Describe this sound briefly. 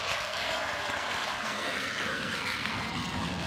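Jet aircraft taking off and climbing steeply, its engine noise loud and continuous, with a whine that slides down in pitch as it passes and pulls away.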